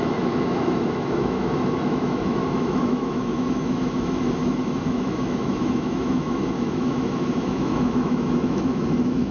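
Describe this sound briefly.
Boeing 737-500's CFM56-3 jet engines heard inside the cabin over the wing: a steady loud drone with a low hum as the airliner moves onto and along the runway.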